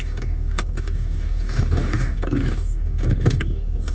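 Steady low rumble of a car idling, heard from inside the cabin, with a few sharp clicks and rattles: one about a second in and a cluster, the loudest, about three and a half seconds in.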